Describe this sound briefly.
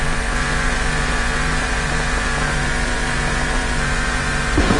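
Steady electrical hum from a public-address system with an open microphone, a low tone in it pulsing on and off.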